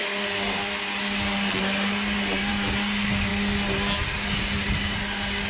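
DeWalt 20V MAX brushless cordless string trimmer running at a steady speed: an even electric-motor whine over a constant hiss.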